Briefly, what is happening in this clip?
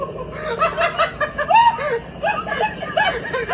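A person laughing.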